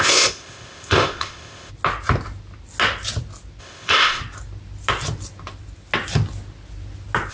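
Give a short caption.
Kitchen knife dicing Spam on a chopping board.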